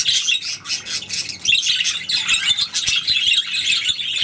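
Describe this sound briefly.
A flock of budgerigars chattering without pause, a dense stream of rapid chirps and warbles.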